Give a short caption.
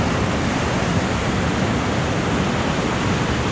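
Whitewater rapids rushing over rock ledges, a loud steady wash of water.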